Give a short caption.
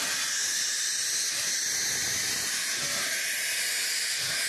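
Reading & Northern #425, a Baldwin 4-6-2 Pacific steam locomotive, hissing loudly as it vents steam, with regular knocks under the hiss.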